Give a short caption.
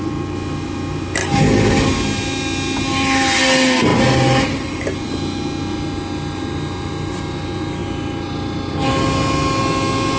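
Cincinnati 60CBII hydraulic press brake running with a steady hum.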